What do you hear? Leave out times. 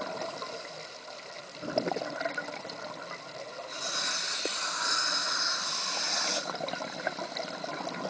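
Scuba diver breathing through a regulator underwater: a short hiss on each inhale.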